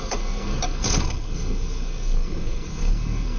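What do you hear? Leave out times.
Car-carrier truck's diesel engine running as the truck pulls away, a steady low rumble.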